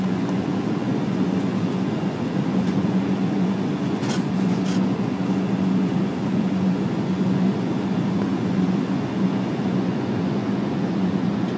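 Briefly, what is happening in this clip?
Steady cabin noise inside an Airbus A319 airliner on approach: jet engine and airflow noise with a constant low hum, heard from a window seat beside the wing.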